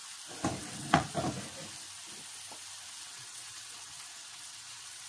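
Onion, potato and tomato masala sizzling steadily in oil in a kadhai, fried through. A few sharp clattering knocks come between about a half and one and a half seconds in.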